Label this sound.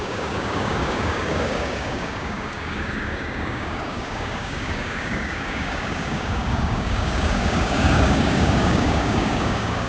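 ocean waves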